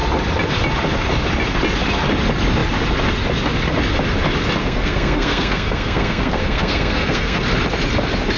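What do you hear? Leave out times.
Loaded ore train rolling past, with wheel clatter on the rails.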